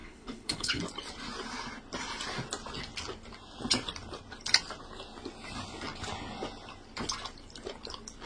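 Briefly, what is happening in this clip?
Close-miked eating sounds: a person chewing yam fufu with egusi soup.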